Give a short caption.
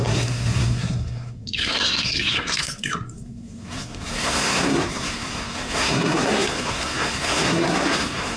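A soap-soaked sponge being squeezed and pressed by rubber-gloved hands in a steel basin of water.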